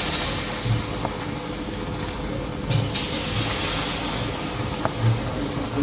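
Spoonfuls of breadfruit fritter batter dropped into hot oil in a wok, sizzling and bubbling as they deep-fry. The sizzle starts suddenly at once and swells again about two and a half seconds in as a second spoonful goes in.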